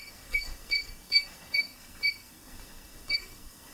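LifeSpan TR1200 desk treadmill console beeping at each press of its speed-up arrow key as the belt speed is raised to 2.5 mph: six short high beeps at about two and a half a second, then one more after a pause.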